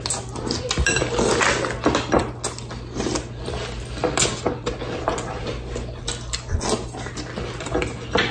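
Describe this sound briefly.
Spoons clinking and scraping against glass bowls of cereal and milk, many quick, irregular clicks as the cereal is eaten fast.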